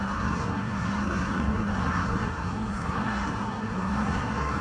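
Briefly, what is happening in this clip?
Engine of an articulated log skidder running as the machine drives.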